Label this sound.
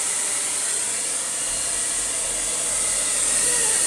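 hair dryer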